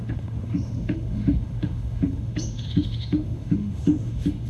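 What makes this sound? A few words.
cello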